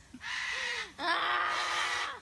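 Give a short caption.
Cockatoo screaming: about four loud, harsh screeches in a row, the third the longest.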